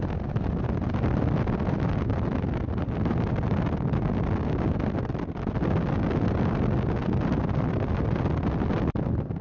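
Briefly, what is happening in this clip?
Steady road and wind noise heard from a moving vehicle on a highway, with wind rushing over the microphone.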